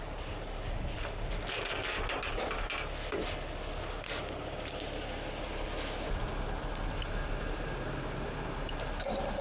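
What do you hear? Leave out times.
Steel rigging chains clinking and rattling in irregular bursts as they are handled and hooked to a lifting block, over a heavy tow truck's engine running steadily.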